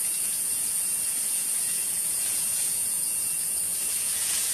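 Steady high-pitched drone of a forest insect chorus, with no break or change.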